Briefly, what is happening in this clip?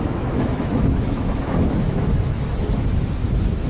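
Heavy rain falling in a steady hiss.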